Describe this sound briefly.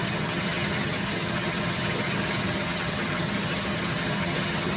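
Roller-type shell and clam washing machine running steadily: a constant motor hum with an even hiss over it.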